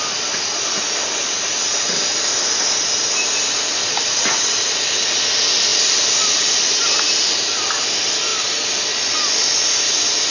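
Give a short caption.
Steady hiss of steam escaping from the open cylinder drain cocks of the RSH-built National Coal Board No.49 saddle-tank steam locomotive as it moves slowly.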